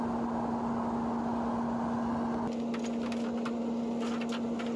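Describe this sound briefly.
Cordless drill spinning a flexible rotary brush rod through a dryer vent duct to clear a lint clog, with a vent-cleaning blower's steady drone underneath.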